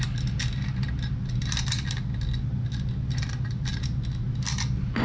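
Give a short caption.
Hand tools clinking and clicking against metal pipe fittings as the fittings are tightened: a run of small irregular clinks.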